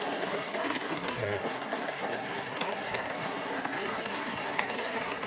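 Vertical milling machine running, its face-mill cutter taking a skim pass across the deck of a ZAZ Tavria aluminium cylinder head that was warped by overheating. The sound is a steady machine noise.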